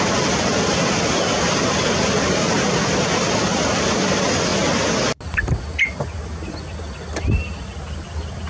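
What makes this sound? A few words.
bulbul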